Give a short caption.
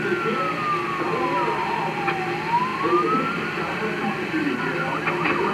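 Emergency vehicle siren wailing slowly up and down on the street below, over a din of voices and traffic.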